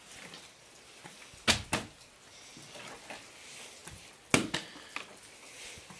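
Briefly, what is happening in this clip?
Plastic water bottle landing again and again on a hard floor in repeated flip attempts.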